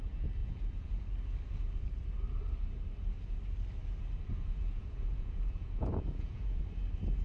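Wind buffeting the microphone: a steady, uneven low rumble, with a few stronger gusts about five and a half seconds in.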